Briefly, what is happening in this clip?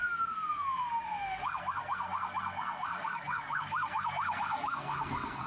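Fire engine's siren on an emergency run.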